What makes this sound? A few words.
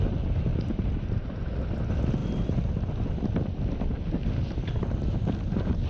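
wind noise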